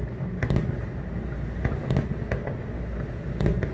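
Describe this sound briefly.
Irregular sharp cracks and bangs, sometimes several in quick succession, over a steady background noise.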